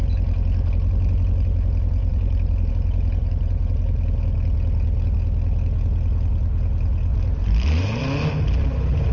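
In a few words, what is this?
car engine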